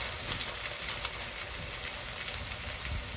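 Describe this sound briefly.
Egg-coated Spam slices frying in oil in a nonstick pan: a steady sizzle with frequent small crackling pops.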